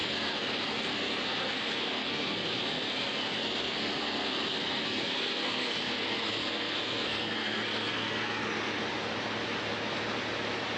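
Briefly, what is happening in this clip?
BX218 drum wood chipper running while chipping wood: a steady, dense mechanical noise with a low hum underneath as chips stream out of the discharge.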